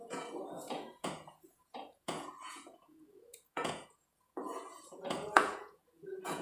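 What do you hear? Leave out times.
Wooden spatula stirring a watery semolina (suji halwa) mixture in a metal kadhai, with irregular knocks and scrapes against the pan and the liquid sloshing, in short bursts with brief pauses.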